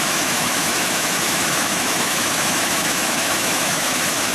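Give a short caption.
Water of a small forest waterfall and stream cascading over rock: a loud, steady rushing.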